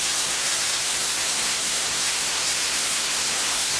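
Loud, steady static hiss, even from the lowest to the highest pitches, with no tone or rhythm in it.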